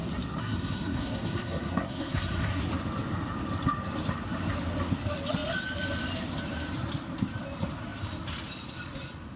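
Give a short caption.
An articulated Oslo tram passing close by on its rails, with a low rumble from the running gear and high, wavering wheel squeal from the track.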